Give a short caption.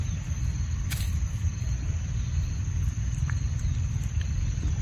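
Outdoor ambience: a steady low rumble under a thin, steady high insect drone with faint, evenly repeated chirps. A few sharp clicks.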